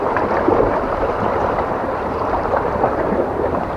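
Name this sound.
sea waves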